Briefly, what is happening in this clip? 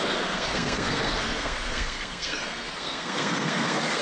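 Small waves washing up and draining back on a pebble beach at the water's edge.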